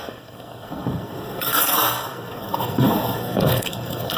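A spoon working chopped onions down into the water of a slow cooker: near silence at first, then a brief rustling scrape about two seconds in and a few soft knocks and scrapes after it.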